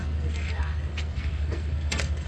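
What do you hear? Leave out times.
Gas burner fed from an LPG cylinder running under a cooking pot: a steady low rumble, with a few scattered clicks and knocks over it.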